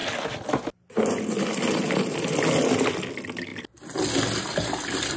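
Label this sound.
water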